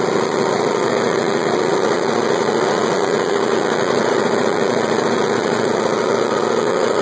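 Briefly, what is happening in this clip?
Craftsman LT1500 lawn tractor's engine running steadily as the tractor drives along, its mower blades not yet engaged.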